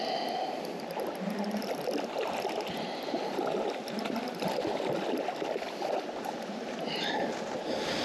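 River water rushing and gurgling, with a run of short irregular splashes and clicks through the middle.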